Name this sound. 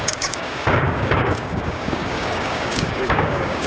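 fireworks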